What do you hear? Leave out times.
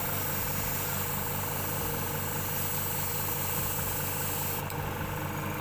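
A small motor running with a steady hum.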